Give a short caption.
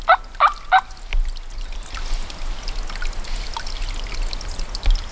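Wild turkey calling.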